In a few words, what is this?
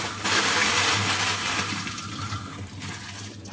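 water tap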